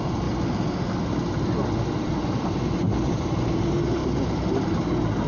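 UAZ off-road vehicle's engine running steadily as it drives over a rough track, heard from inside the cabin, with a single knock from a bump about three seconds in.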